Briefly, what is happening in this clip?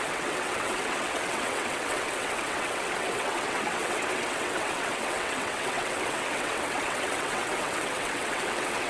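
Shallow rocky river flowing steadily, water rushing over a riffle of stones.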